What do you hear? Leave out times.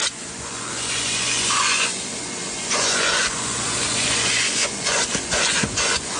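Aqua Pro Vac hot-water extractor sucking through its clear upholstery tool as it is drawn in repeated strokes over a cloth car seat: a steady suction hiss that rises and falls with each pass.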